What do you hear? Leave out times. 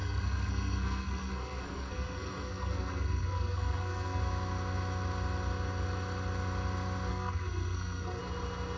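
BMW M3 race car's engine heard from inside the cockpit, running at steady part throttle in the mid revs, its note stepping down a few times as the car slows.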